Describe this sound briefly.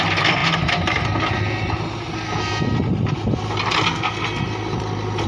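Steady engine-like motor hum of toy construction vehicles.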